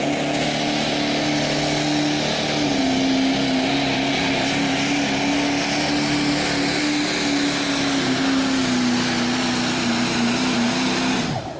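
4wd diesel pickup engine at full throttle pulling a weight-transfer sled, held at high, nearly steady revs with a couple of small dips, over heavy exhaust noise. It drops away about 11.2 s in and cuts off.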